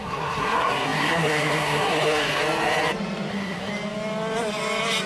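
Racing karts' 125cc engines running on track at high revs, several engine notes layered together, their pitch wavering slightly. The level dips about three seconds in.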